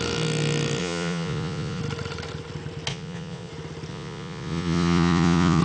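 Yamaha PW50 minibike's small two-stroke single-cylinder engine running at low throttle with an uneven putter, then rising sharply in level about five seconds in as the throttle opens.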